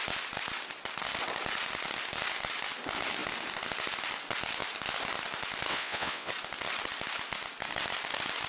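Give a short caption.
Ground fountain firework burning, a dense, continuous crackling as it sprays sparks.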